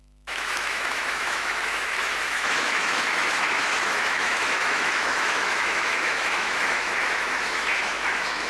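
Congregation applauding: clapping starts abruptly about half a second in after a brief hush, holds steady, and thins slightly near the end.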